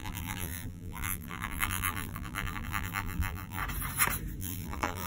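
Pen writing on ruled notebook paper: faint, quick scratching strokes of the nib across the page.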